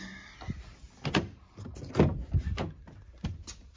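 Pickup truck door being pulled open by its handle: a run of latch clicks and knocks, the loudest about two seconds in.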